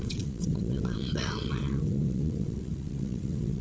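A person whispering briefly about a second in, over a steady low rumble.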